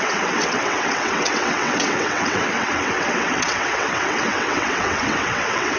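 A steady, even rushing noise with a few faint ticks.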